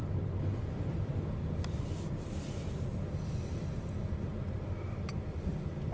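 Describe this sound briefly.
Loaded CSX coal train's cars rolling past at close range: a steady rumble of steel wheels on rail, heard through the car's windshield.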